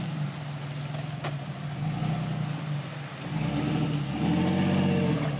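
Jeep Cherokee XJ engine pulling under load as the Jeep crawls through a creek and over a log, revving up and getting louder about three and a half seconds in. Water splashes around the tyres.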